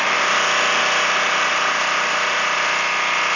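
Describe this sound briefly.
Duromax XP2700PWS pressure washer's 5 HP gas engine running steadily.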